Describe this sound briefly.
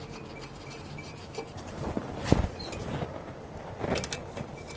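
A ratchet wrench clicking in short runs, with a few metal clinks, as a plug is screwed back into a BMW X5's differential after an oil fill. The sharpest clink.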